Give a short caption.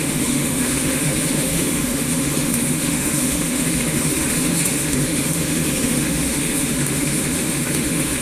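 Whole mackerel frying in a pan of bubbling oil.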